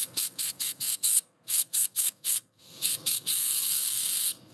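Compressed-air blow gun hissing as it is blown through the jet passages of a Kohler Command twin carburetor body to clear them. It gives a rapid string of short blasts for about three seconds, then longer blasts of about a second each.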